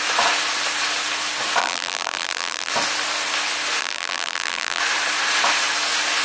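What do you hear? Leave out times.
Tofu and vegetables sizzling steadily in a hot wok as they are stir-fried with a spatula, with about five brief scrapes and taps of the spatula against the pan.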